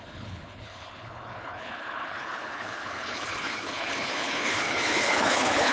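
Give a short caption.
Large 1:3 scale Messerschmitt P1110 model jet, driven by a Frank VRaptor unit, flying circuits at full sound.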